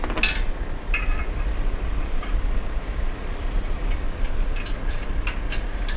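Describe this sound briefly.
Wind buffeting the microphone with a loud, uneven low rumble. Over it come a few metal clicks and a short ringing clink, from steel pins being handled in the steel hinge brackets of a truck-top rack.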